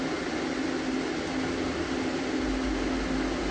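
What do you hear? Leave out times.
Steady mechanical room hum.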